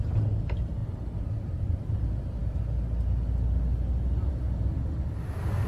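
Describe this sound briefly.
Steady low rumble of a road vehicle driving, heard from inside the cabin.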